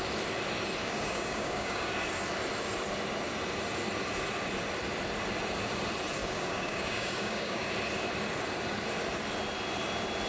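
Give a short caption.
The turbofan engines of a small twin-engine business jet run at taxi power as a steady jet rush.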